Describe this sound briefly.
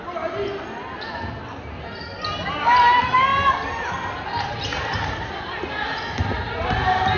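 Basketball dribbled on a gymnasium's hardwood floor during live play, amid players' and spectators' voices calling out, with the hall's echo.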